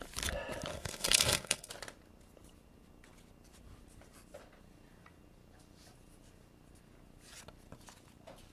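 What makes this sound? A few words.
card pack wrapper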